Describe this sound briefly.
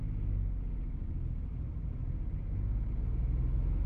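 Saturn coupe's 719cc three-cylinder Kubota turbo diesel accelerating, heard from inside the cabin.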